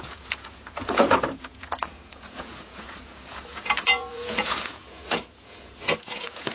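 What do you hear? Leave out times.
A metal digging tool striking hard, rocky earth by hand.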